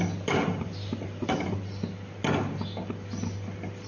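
A silicone spatula knocking and scraping against a metal pan while stirring melted jaggery: three knocks about a second apart, the first and last the loudest.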